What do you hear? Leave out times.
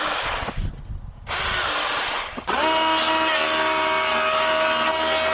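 Angle grinder with a brush wheel scouring wood in several short loud bursts.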